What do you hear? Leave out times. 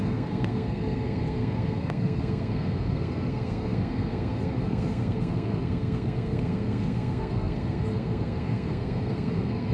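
Steady cabin noise of an Airbus A320neo taxiing: its CFM LEAP-1A engines running at low taxi power with a constant hum and air hiss, heard from inside the passenger cabin.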